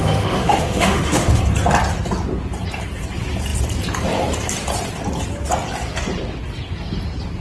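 White tiger eating raw meat: faint, wet chewing and tearing sounds, heard as scattered short clicks and smacks.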